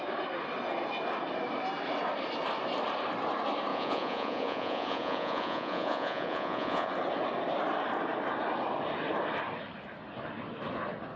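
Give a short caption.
Avro Vulcan XH558's four Rolls-Royce Olympus turbojets in a low flypast.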